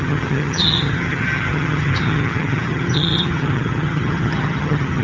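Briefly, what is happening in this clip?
Canada goose goslings peeping.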